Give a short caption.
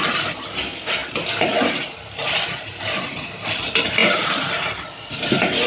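A spoon stirring and scraping chicken pieces around an aluminium pressure cooker on high heat, with frying sizzle underneath.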